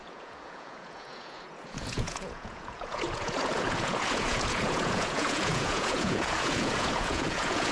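River water splashing and sloshing close to the microphone. It starts about one and a half seconds in and grows into a steady, loud rush that lasts until the end.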